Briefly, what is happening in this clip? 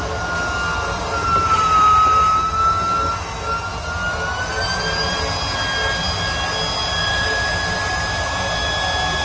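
Small battery-powered portable air pump running steadily as it inflates an inflatable kayak, a constant motor whine.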